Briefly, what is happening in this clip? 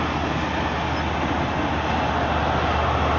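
Union Pacific passenger cars rolling past on the rails, a steady rush of wheels on track over a low steady hum.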